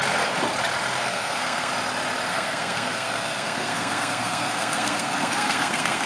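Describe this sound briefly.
Cat TH407 telehandler's diesel engine running, its revs rising and falling as it drives and lifts a full bucket of chopped maize. A few sharp knocks break in now and then.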